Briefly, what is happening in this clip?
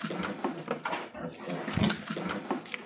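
Pigs in a farrowing pen giving short grunts and squeaks.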